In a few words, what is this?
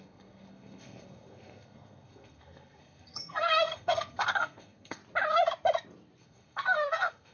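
turkey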